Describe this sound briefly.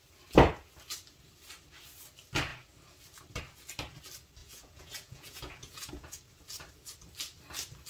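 Gloved hands pressing and patting soft pie dough flat on a glass cutting board: scattered light taps and knocks.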